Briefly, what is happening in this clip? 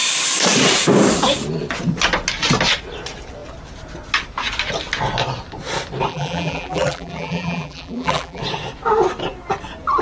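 A dog's claws scratching and scrabbling at a wooden door in quick irregular bursts, with a few brief whines.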